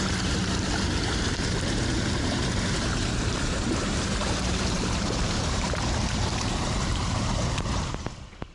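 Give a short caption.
Floodwater rushing steadily down through a steel storm-drain grate that has just been cleared of plastic debris.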